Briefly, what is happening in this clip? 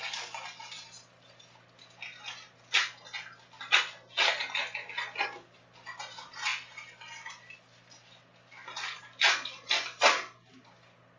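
Stiff chromium-stock Panini Prizm trading cards being handled and set down on stacks: irregular sharp clicks and slaps of card on card, with brief sliding swishes in between.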